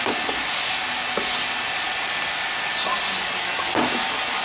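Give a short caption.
Ragdoll cat tussling with a toy mouse on a wooden floor: a few scattered knocks and taps against the floorboards.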